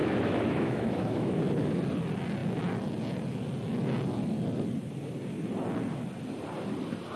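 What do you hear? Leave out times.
Jet noise of a Dassault Mirage 2000 fighter flying its display.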